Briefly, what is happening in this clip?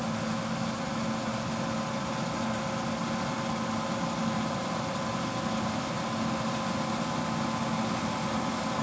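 John Deere 1470 combine harvester running while threshing wheat.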